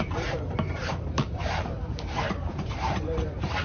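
Large knife scraping the scales off a whole fish on a wooden chopping block: quick repeated rasping strokes, a few a second, with one louder knock about one and a half seconds in.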